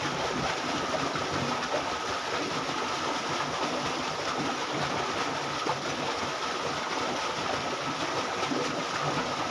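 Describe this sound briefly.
Steady rushing of water flowing along a concrete irrigation canal, with a faint steady high tone.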